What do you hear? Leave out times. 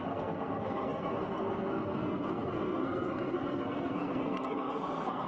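Garden railway train rolling along the track, heard from the camera car: a steady rumbling clatter of the model's wheels on the rails, with a few faint clicks.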